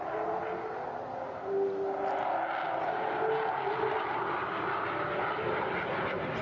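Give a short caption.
Hawker Hunter F.58A jet flying past during a display.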